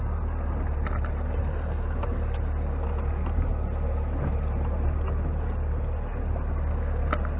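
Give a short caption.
Boat's outboard motor running at idle, a steady low rumble, with a few short clicks.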